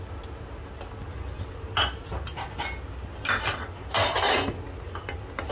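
A steel spoon stirring thin chutney in a stainless-steel saucepan: a few scattered clinks of metal on the pan's wall and bottom, and one longer scrape about two-thirds of the way through, over a low steady hum.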